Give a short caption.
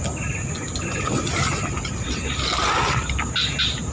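Forest insects calling.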